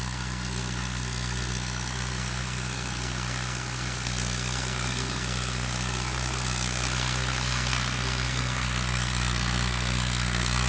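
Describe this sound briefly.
Engine of a rice-field puddling tractor with cage wheels running steadily as it works through a flooded paddy.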